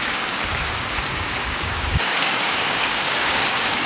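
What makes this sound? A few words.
fountain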